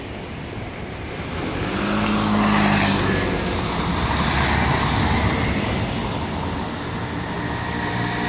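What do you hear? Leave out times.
Town street traffic.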